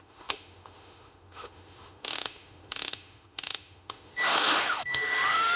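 Ryobi 18V cordless drill driver: a few ratcheting clicks as the front of the drill is twisted by hand, then about five seconds in, after a short burst, the motor spins up and runs steadily with a whine.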